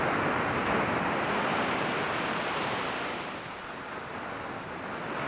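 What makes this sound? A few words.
ocean waves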